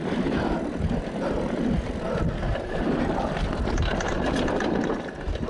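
Cannondale SL4 Trail mountain bike riding down a rough dirt trail: tyres rumbling over the ground and the bike rattling, with a burst of sharper clattering knocks about three and a half to four and a half seconds in.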